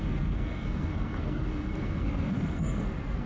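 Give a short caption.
Road traffic: a steady rumble of tyres and engines along a city street, with several vehicles swelling up and fading as they pass.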